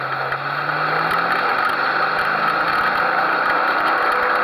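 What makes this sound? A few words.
race car engine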